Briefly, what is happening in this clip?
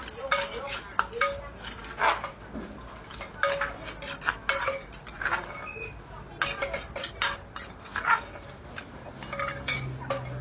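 Metal spoon knocking, clinking and scraping against a large earthenware mortar as green papaya salad is tossed and mixed, in quick irregular strikes.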